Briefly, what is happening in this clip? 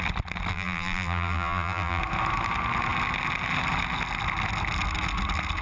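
Racing kart engine running hard, heard from on board, its pitch repeatedly rising as it accelerates and falling as it slows for corners.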